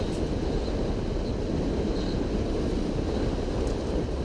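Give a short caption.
Steady, heavy wind rumble on an action camera's microphone held out from the roof of a moving safari vehicle, over the running noise of the vehicle on a dirt road.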